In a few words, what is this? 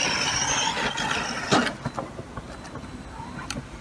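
RC truck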